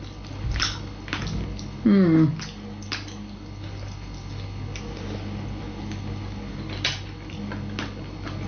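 Scattered clicks and clinks of cutlery and dishes while eating roasted chicken, the sharpest about seven seconds in, over a steady low hum. A short falling vocal sound about two seconds in.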